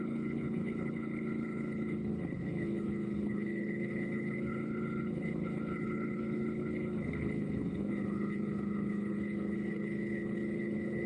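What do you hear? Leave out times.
Vintage modified race car's engine running loud and steady, heard from inside the open cockpit.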